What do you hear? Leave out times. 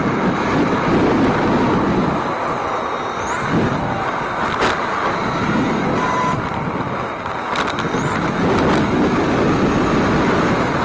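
Loud rushing road and wind noise picked up by a camera mounted on an Xray T4 1/10 electric touring car lapping an asphalt track. The noise swells and dips as the car corners and accelerates. Several times the 13.5-turn stock brushless motor's high whine rises as the car speeds up.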